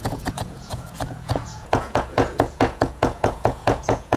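Cleaver mincing garlic on a wooden chopping board: quick knocks of the blade on the wood, light at first, then a steady run of louder chops, about five a second, from about one and a half seconds in.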